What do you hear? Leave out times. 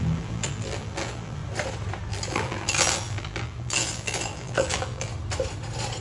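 Pot of water with moringa pods at a rolling boil, a steady low rumble.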